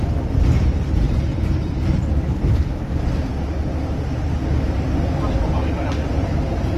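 Steady low rumble of a double-decker bus on the move, heard from inside on the upper deck: engine and road noise carried through the body of the bus.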